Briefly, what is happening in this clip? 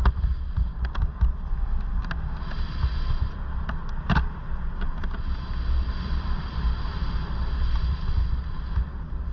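Wind rumble on the helmet microphone while riding an electric mountain bike over a rough, rutted track.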